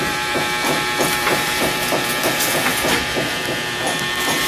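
Steady electrical hum made of several fixed tones, with faint short ticks repeating about three times a second.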